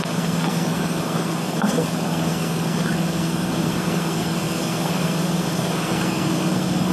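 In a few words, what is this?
background hum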